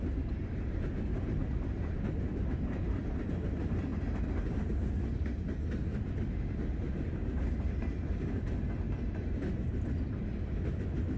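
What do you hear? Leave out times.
Coal cars of a freight train rolling past: a loud, steady rumble of steel wheels on rail with a continuous clickety-clack of wheels over rail joints.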